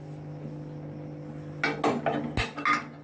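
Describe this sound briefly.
Scattered clinks and knocks of a steel bowl, spoon and a kadhai being handled on a gas stove.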